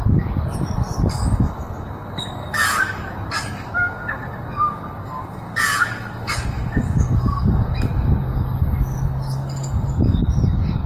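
Tui singing: short clear notes and clicks mixed with two harsh wheezing rasps about three seconds apart, over a low rumble.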